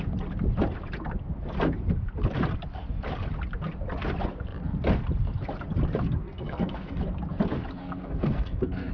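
Wind buffeting the microphone on a small jon boat, with a steady low rumble and frequent irregular knocks and slaps of small waves against the hull.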